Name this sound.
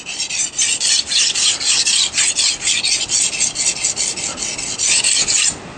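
knife sharpening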